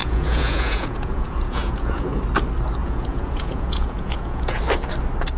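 Close-up chewing of tender braised chicken with a few sharp smacking clicks, over a steady low hum.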